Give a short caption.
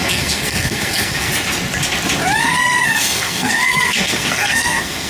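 Farmed foxes whining.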